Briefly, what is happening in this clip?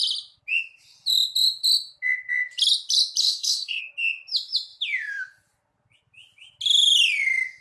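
Asian pied starling (jalak suren) singing: a loud, varied run of phrases with short gaps, mixing whistled glides, several of them falling.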